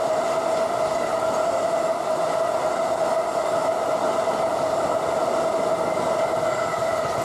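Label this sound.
freight train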